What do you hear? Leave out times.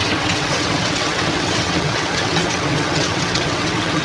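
Egg frying in hot oil in a pan: a faint, steady sizzle with small scattered crackles.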